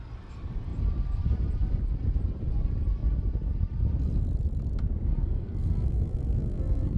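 Wind rushing on the microphone and tyre rumble as an electric bike is ridden, with a faint steady whine from its 350-watt rear hub motor under pedal assist. The motor itself is quiet.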